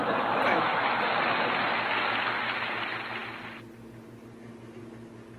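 A loud, even hiss that stops abruptly about three and a half seconds in, over a steady low electrical hum.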